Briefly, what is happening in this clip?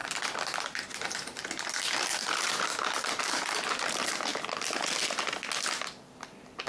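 Crinkling and rustling of a green plastic MRE flameless ration heater bag as it is slid out of a cardboard sleeve and opened by hand.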